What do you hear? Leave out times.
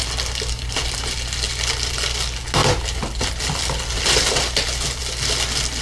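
Packaging crinkling and rustling as it is handled.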